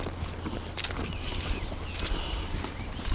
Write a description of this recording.
Yangdi, Li River, farmers and cows